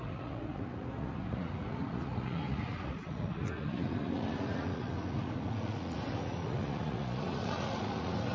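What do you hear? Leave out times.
Car engines running, a loud, steady engine noise throughout.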